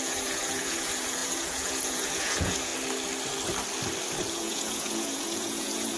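Sea bream simmering in sauce in a frying pan, a steady sizzling and bubbling, with a knock of the silicone spatula against the pan about two and a half seconds in.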